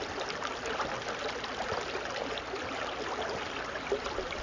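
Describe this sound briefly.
Shallow mountain stream flowing over rocks and stones, a steady rush and trickle of water.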